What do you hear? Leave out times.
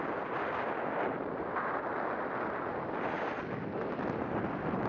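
Wind rushing over a helmet camera's microphone under an open ram-air parachute canopy, a steady noisy buffeting.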